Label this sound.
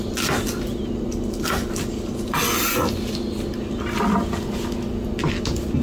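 knife chopping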